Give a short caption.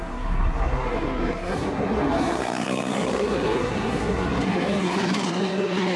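Sports car engines through aftermarket FI Exhaust systems, revving and accelerating through the gears, the exhaust note rising and falling in pitch.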